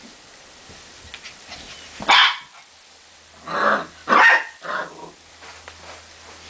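Pumi puppies barking in play: one sharp bark about two seconds in, then three more in quick succession between three and a half and four and a half seconds in.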